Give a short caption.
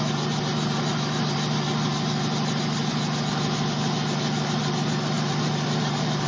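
Robinson R44 helicopter's piston engine running steadily on the pad with its rotor turning.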